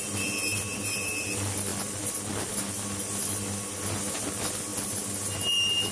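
Flow-type ultrasonic shower running: water streaming from the nozzle onto a metal plate in a tank, over a steady hum from the equipment. A high squealing tone comes in twice, once for over a second near the start and once briefly near the end.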